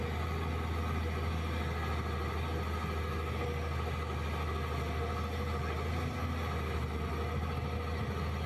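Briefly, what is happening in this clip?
Diesel engine of a Kobelco SK200 hydraulic excavator running steadily as it works, a continuous low drone with no sharp knocks.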